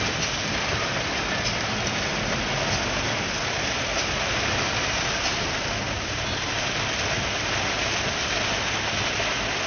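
Heavy rain falling on the roof and windshield of a moving Isuzu Crosswind, heard from inside the cabin as a steady hiss over the low rumble of the engine and road. It stays even throughout.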